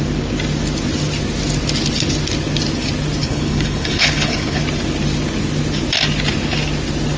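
Small beads clicking as they are picked up and threaded onto fishing line: three light clicks about two seconds apart, the last the loudest, over a steady low hum.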